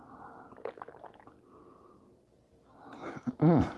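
A woman drinking iced tea from a glass, with faint swallowing noise and a few light clicks, then a loud, satisfied 'ahh' falling in pitch about three and a half seconds in.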